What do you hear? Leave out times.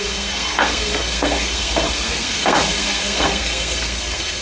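Sliced onions sizzling in butter and oil in a non-stick kadhai, being softened rather than browned. A spatula scrapes and knocks against the pan now and then as they are stirred.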